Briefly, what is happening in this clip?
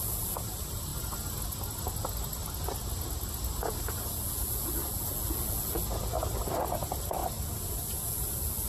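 Takeout container and sandwich being handled on a lap tray.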